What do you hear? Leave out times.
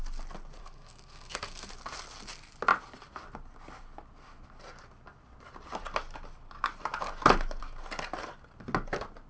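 Wrapping being torn and crinkled off a Panini Anthology Hockey trading-card box, with rustling and sharp clicks of the cardboard being handled.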